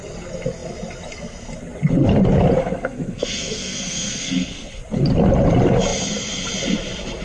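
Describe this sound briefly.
Scuba diver breathing through a regulator underwater: a steady high hiss on each inhalation alternates with a louder rush of exhaled bubbles, three breaths in a slow, regular rhythm.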